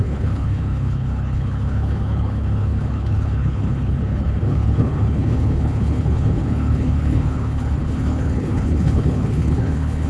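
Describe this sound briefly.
A small vehicle's engine running steadily while it tows an old combine feeder-house chain dragged over the dirt yard to level the ruts.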